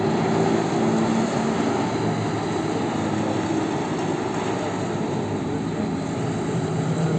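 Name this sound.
boat engine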